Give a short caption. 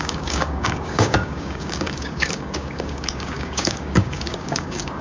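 Hands squeezing, folding and pressing blue slime mixed with small foam beads, making a steady stream of sharp little clicks, pops and crunches.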